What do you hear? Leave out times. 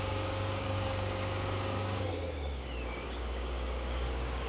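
Diesel tractor engines of a Sonalika and a Mahindra Arjun Ultra running hard under load as they pull against each other in a tractor tug-of-war.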